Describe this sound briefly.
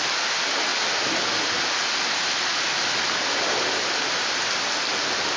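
Steady rain falling: an even hiss with faint scattered drop ticks.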